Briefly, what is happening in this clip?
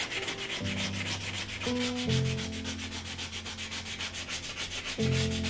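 Hand sanding.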